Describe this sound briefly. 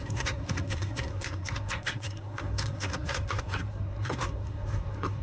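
Kitchen knife chopping red bell pepper on a plastic cutting board.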